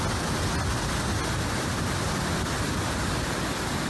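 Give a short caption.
Steady rush of water pouring over the Manavgat Waterfall, a wide, low falls where the Manavgat River drops 3–4 m over a ledge.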